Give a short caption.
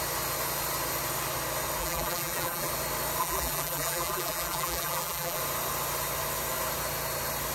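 Wood-Mizer portable band sawmill's engine running steadily at an even pitch, with no change in load or speed.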